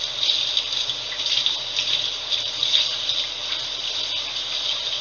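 Kitchen tap running steadily into the sink, with water splashing as dishes are rinsed under it.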